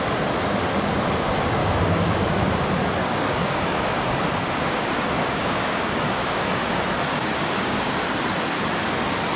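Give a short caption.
River rapids rushing over rocks: a steady, even roar of white water.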